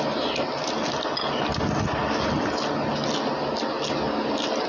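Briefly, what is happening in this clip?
Close-miked eating sounds.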